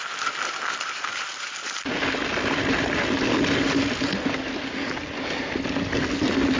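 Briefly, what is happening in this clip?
Ibis Ripley mountain bike rolling fast down a dirt singletrack: tyres crunching over dirt and leaves and the bike rattling over bumps, with wind rushing over the camera's microphone.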